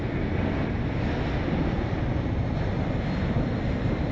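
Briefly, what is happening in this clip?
McDonnell Douglas MD-11F trijet freighter's engines at takeoff thrust during the takeoff roll.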